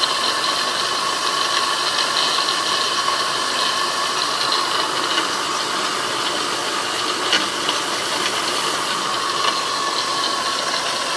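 Small 1930s model steam turbine running steadily under steam pressure: an even hiss of steam with a thin, steady high whine. There is a single small tick about seven and a half seconds in.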